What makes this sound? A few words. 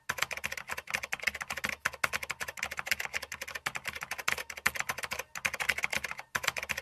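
keyboard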